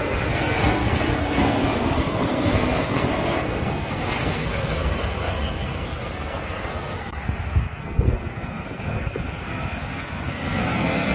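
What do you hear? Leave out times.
Airbus A320-family twin-jet airliners passing low on final approach with gear down, their engines giving a steady, loud jet rush with a faint whine. The sound changes abruptly several times as separate passes follow one another.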